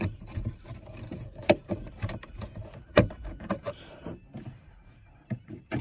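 Plastic dashboard trim and glove box clips being handled and worked loose: irregular clicks, taps and rubbing, with two sharp knocks near the middle.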